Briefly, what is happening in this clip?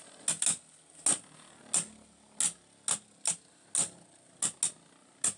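Two Beyblade spinning tops in a plastic stadium.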